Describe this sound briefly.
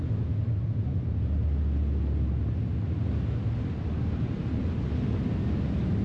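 Ferry engine running with a low, steady drone, together with the rushing of water churned up in the wake behind the stern.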